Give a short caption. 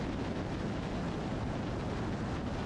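Tuned turbocharged car engine accelerating hard through the gears in a roll race.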